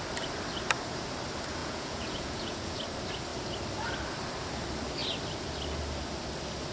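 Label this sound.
outdoor ambience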